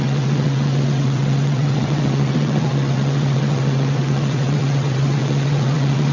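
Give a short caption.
Small helicopter's engine and rotor in cruise flight, heard inside the cabin as a loud, steady drone with a strong low hum.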